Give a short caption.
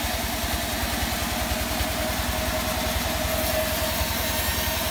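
Vertical band sawmill running steadily as its blade rips a mahogany log lengthwise into slabs. It gives a continuous low throb and a steady whine that do not let up.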